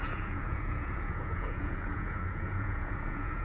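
Cabin noise inside a GAZ-A64R42 Next minibus on the move: a steady rumble of engine and road noise.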